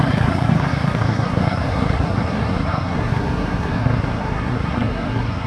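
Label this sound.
car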